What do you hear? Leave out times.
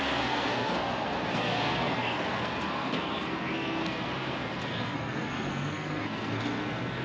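Street traffic: cars driving along a city road, their engine hum swelling and fading as they pass.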